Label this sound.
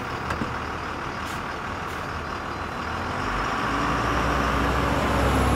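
bus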